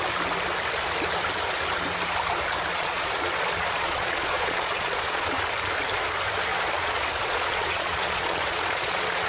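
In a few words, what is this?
creek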